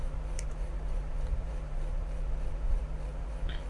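Steady low electrical hum and background noise from the recording setup, with a single sharp click about half a second in.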